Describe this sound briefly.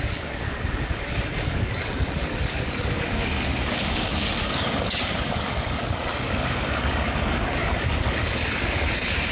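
Wet street ambience.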